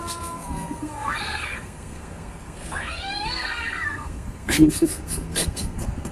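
Recorded cat meows played back from a YouTube cat-sound clip: a long held meow that fades out about half a second in, then several shorter calls that rise and fall in pitch. About four and a half seconds in comes a knock and a quick run of sharp clicks, the loudest moment.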